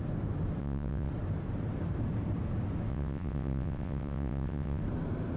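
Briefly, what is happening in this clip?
Steady road, tyre and wind noise inside a car cruising fast on a smooth highway.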